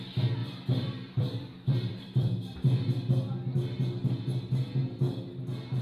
Lugang Mazu Temple, 鹿港鎮 - Walking in the temple
Walking in the temple, Pilgrimage group, firecracker
Lukang Township, Changhua County, Taiwan, 15 February 2017